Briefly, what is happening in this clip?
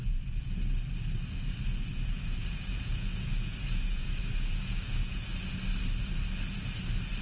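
Wind rushing and buffeting over a camera mounted on the outside of a moving Peugeot 106, with the car's engine and tyre noise under it. A loud, steady low rumble with no gear changes or sudden events standing out.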